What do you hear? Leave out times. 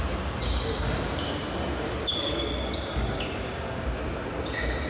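Court-game practice sounds: repeated short, high sneaker squeaks on a hard floor and a ball bouncing.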